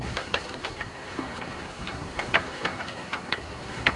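Sailing catamaran under way: a steady rush of wind and water, with irregular sharp slaps and knocks a few times each second.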